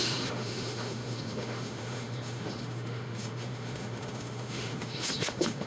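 Hand and eraser working on sketchbook paper. There is a brief scratchy stroke just after the start, then, about four and a half seconds in, a quick run of about eight sharp rubbing strokes across the page. A low steady hum runs underneath.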